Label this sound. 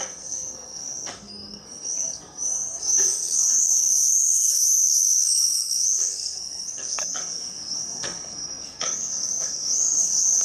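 birds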